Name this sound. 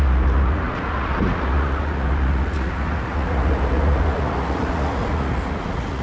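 road traffic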